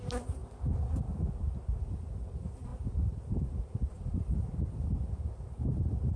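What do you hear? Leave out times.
Honeybees buzzing in flight around an open hive box while a colony is being put into it, the buzz rising and falling as bees pass near. Low rumbling swells come and go.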